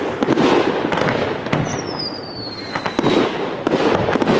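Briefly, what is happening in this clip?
Aerial fireworks display.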